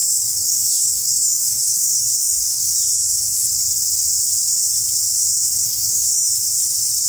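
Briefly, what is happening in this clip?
Steady, high-pitched chorus of insects, unbroken and even throughout.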